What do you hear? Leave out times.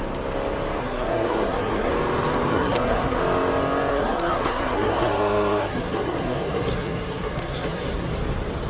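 Toyota Supra JZA80's naturally aspirated 2JZ-GE straight-six, with automatic gearbox, accelerating hard, heard from inside the cabin.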